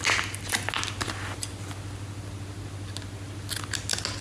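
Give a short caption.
Crinkling and rustling of a plastic zip-lock bag as pink slime is squeezed and handled through it, in separate bursts with quiet gaps and a long dense stretch of crackling late on. Earlier there are short bursts of handling on a small zippered coin purse.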